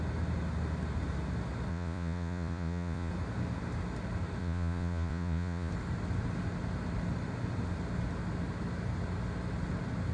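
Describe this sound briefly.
Steady car cabin noise while driving slowly on a snow-covered road: a low engine and tyre hum.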